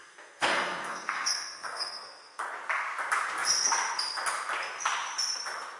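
Table tennis rally: the celluloid ball clicking off the rubbers and bouncing on the table in quick alternation, about two to three hits a second, starting under half a second in. Many of the hits carry a short high ping.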